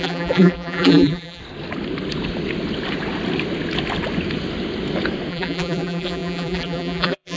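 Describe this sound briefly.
Steady rushing outdoor noise.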